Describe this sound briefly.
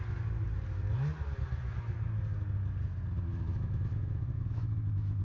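Two-stroke snowmobile engine revving in repeated throttle bursts, its pitch rising and falling with each one.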